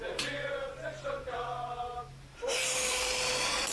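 A man's long breathy sigh close to the microphone, starting a little under three seconds in, after a stretch of near silence with a faint steady low hum. It is a sigh of disappointment at a shot that hit the crossbar.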